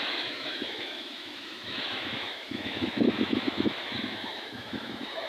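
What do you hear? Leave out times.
Outdoor ambience.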